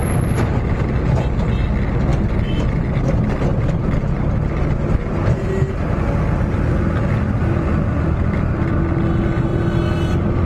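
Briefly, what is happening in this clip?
Dense road traffic heard from a moving vehicle: an engine running and road and wind noise, with trucks and cars close by. A few short beeps late on, of the kind horns make in such traffic.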